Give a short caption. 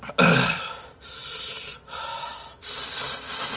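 A person slurping hot instant ramen noodles: a few shorter airy pulls.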